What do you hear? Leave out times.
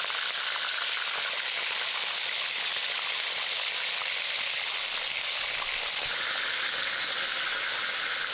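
Food frying in hot oil in a steel wok over a wood fire: a steady sizzle.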